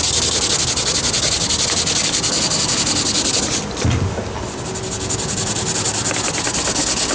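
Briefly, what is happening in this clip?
Graphite pencil shading on sketchbook paper: a steady, scratchy back-and-forth hatching. It comes in three stretches.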